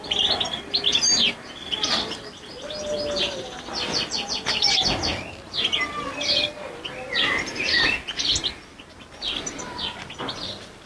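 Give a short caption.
Aviary goldfinches chirping and twittering in quick, high runs of notes.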